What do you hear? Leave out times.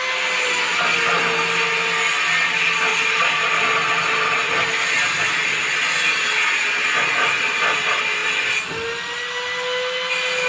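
Electric hand planer spinning up and shaving the edge of a wooden door that has swollen and sticks: the motor's pitch drops as the blade bites into the wood, with a hiss of shavings.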